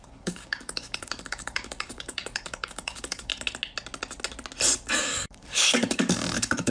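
Beatboxing: a quick run of light, sharp clicks like typing on a phone keyboard, then louder hissing beatbox sounds about four and a half seconds in and again near the end.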